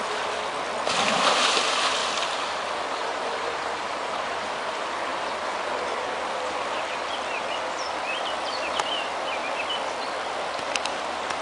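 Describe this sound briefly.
Steady rush of flowing river water.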